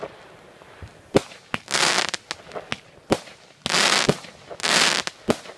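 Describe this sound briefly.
Aerial fireworks going off in quick succession.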